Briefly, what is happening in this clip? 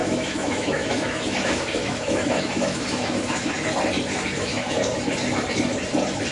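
A steady rushing noise with a low steady hum underneath.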